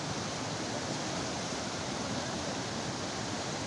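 Fast, muddy glacial meltwater stream rushing over rocks: a steady, loud wash of water noise.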